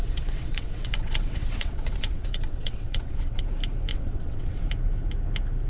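Car idling, heard from inside the cabin as a steady low hum, with quick irregular light clicks over it, several a second.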